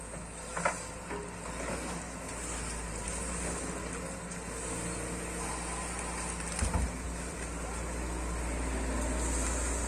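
Sany SY215C hydraulic excavator's diesel engine running steadily as it digs a muddy ditch, with a couple of sharp knocks from the bucket and the engine growing louder near the end as the boom lifts a load of mud and roots.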